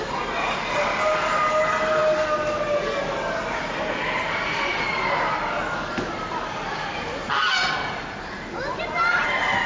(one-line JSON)
{"title": "Kansas State Fairgrounds, E 20th Ave, Hutchinson, KS, USA - Southeast Corner, Poultry Building", "date": "2017-09-09 16:11:00", "description": "A Chinese Light Goose (Champion) and a medium Old Buff Gander (Champion) talk. Other poultry are heard in the background. Stereo mics (Audiotalaia-Primo ECM 172), recorded via Olympus LS-10.", "latitude": "38.08", "longitude": "-97.93", "altitude": "469", "timezone": "America/Chicago"}